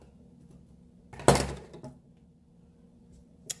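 Scissors set down on a wooden desk with one loud thump about one and a half seconds in, then a short click near the end.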